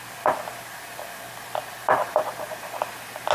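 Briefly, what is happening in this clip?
Sharp taps of a glue marker's tip dabbed against a stretched canvas, some single and some in quick runs of several taps.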